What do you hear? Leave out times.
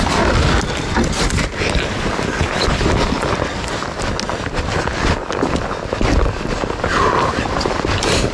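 Firewood being handled and cut: wood rubbing, scraping and sawing. Later a campfire crackles with scattered pops and one sharp knock.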